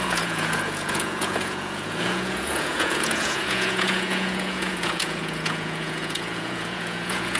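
Land Rover Discovery Tdi turbodiesel engine pulling at low revs, rising and falling a few times and then holding steady, as the vehicle lurches over a rocky track. Frequent sharp knocks and creaks come from the body and suspension.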